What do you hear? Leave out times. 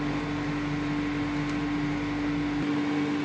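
MIG welder tack-welding steel.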